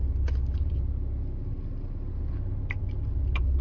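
Steady low rumble of a car idling, heard inside the cabin. A few short crisp clicks of chewing a Pop-Tart come over it.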